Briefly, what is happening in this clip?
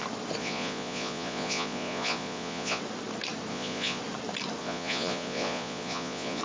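Boston terrier licking another dog's mouth.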